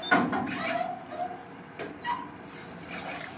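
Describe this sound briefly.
Rusted steel crank wheel and pivot joints of a kinetic sculpture creaking and squealing as its arm swings a steel flap up and down, with short squeaks and knocks at irregular times.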